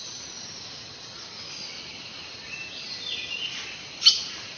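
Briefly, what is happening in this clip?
Small birds calling and singing: scattered chirps and whistles.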